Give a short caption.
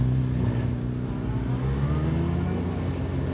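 Motorcycle engine heard from on board while riding through traffic, over steady wind and road noise.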